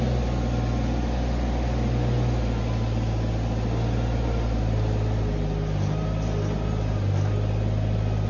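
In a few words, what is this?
scraper engine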